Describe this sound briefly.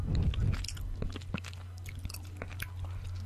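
Gum being chewed close to the microphone.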